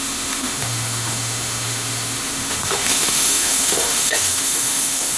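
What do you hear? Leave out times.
Garlic, onions, mushrooms and corned beef sizzling in a pan while a wooden spatula stirs and scrapes through them. Short sharp knocks of the utensils against the pan come throughout, and the sizzle swells now and then.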